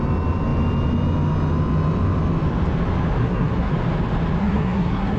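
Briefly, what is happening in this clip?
Cabin sound of hypercars accelerating flat out at very high speed.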